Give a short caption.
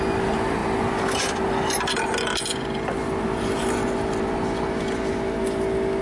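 Steady hum of car wash machinery.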